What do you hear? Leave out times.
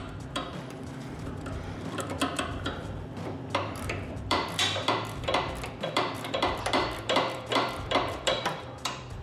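Hand ratchet and socket backing off the 19 mm nut on a sway bar end link.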